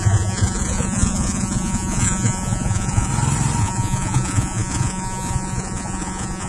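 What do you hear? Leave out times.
A car running steadily, engine and road noise without any speech.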